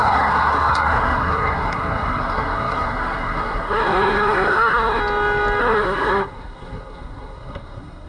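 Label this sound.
car horn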